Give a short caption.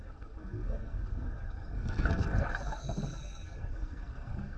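Scuba diver breathing through a regulator underwater.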